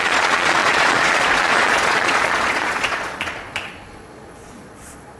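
Snooker audience applauding, fading out about three and a half seconds in. Near the end a single sharp click is heard as the cue strikes the cue ball.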